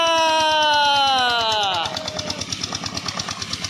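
A man's long drawn-out call, held on one slowly falling note, ending about halfway through. Under it, the single-cylinder engine driving the tubewell pump runs with a steady, rapid thudding, left alone in the second half.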